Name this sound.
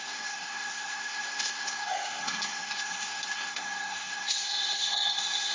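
steam cleaner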